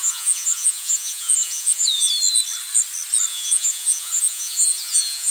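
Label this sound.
birds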